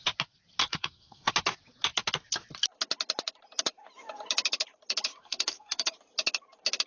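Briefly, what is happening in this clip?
Chisel being struck into wood with a mallet during hand carving.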